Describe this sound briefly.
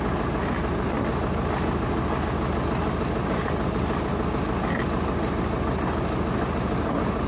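Lorry engine idling steadily, with occasional short knocks and rustles as loose oil palm fruitlets are gathered into a basket.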